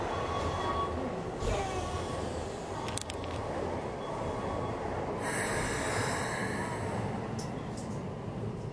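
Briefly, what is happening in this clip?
Keikyu New 1000 series train standing at a platform, a steady rumble from the car.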